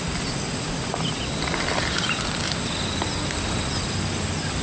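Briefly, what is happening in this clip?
Insects buzzing steadily in the grass, a continuous high-pitched drone.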